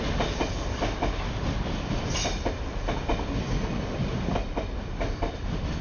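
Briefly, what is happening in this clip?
Amtrak train of an electric locomotive and stainless-steel coaches passing at speed: a steady rumble with a dense run of clicks from the wheels.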